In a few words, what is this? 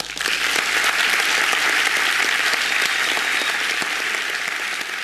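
audience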